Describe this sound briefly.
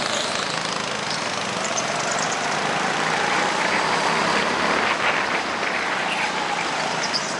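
Go-kart engine running under throttle, its pitch slowly rising and falling as the kart speeds up and slows through the corners, over a steady rush of noise.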